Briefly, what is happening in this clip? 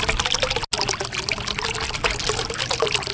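Flowing water trickling and pouring steadily.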